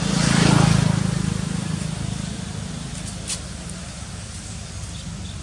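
A motor vehicle passing close by, swelling to its loudest about half a second in and fading away over the next two seconds, over a steady low hum. A few short clicks come about three seconds in.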